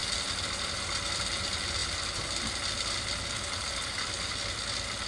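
Steady low hiss of background noise with no distinct clicks or knocks.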